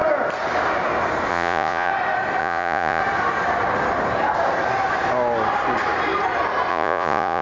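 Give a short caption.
Spectators' voices in an indoor ice rink during a youth hockey game: overlapping shouting and chatter.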